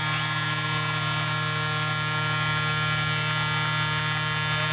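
Ice-hockey arena goal horn blowing one long steady note, sounding a home-team goal.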